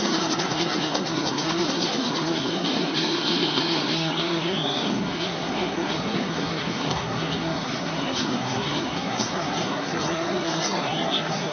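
Small aviary finches chirping: a quick run of short high chirps in the first few seconds, then scattered single chirps. A steady low hum runs underneath for the first half.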